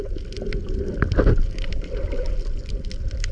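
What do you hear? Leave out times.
Water sloshing and gurgling over a steady low rumble.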